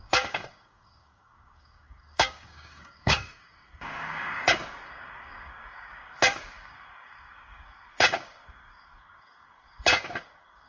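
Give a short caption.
Sledgehammer striking a wooden block set in a metal spike anchor, driving the anchor into the ground.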